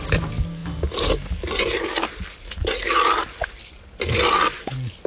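A spoon stirring and scraping rice into half-cooked chicken in a clay pot, in a string of short strokes with a faint sizzle.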